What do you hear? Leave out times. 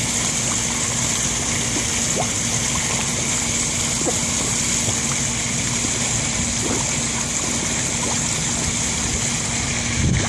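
Steady splash of a small stone-wall waterfall spilling into a koi pond, with a faint steady hum beneath.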